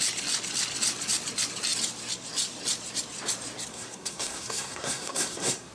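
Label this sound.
whisk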